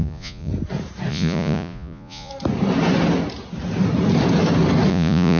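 Hard casters of a mechanic's creeper rolling over a concrete garage floor. After a few scattered knocks and clicks, a rumble starts about two and a half seconds in and grows louder, with faint squeaks near the end.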